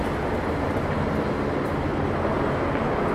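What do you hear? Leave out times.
Steady urban street ambience: an even rumble of vehicle traffic with a constant low engine hum under it.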